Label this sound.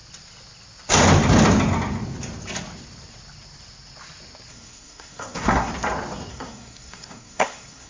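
lorry bed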